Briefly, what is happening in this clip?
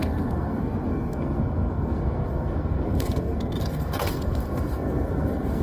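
Steady low rumble of outdoor background noise.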